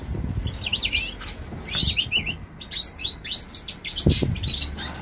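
Caged finches (canaries, common linnets and linnet-canary hybrids) chirping in many quick, high calls that overlap one another. A low knock comes about four seconds in.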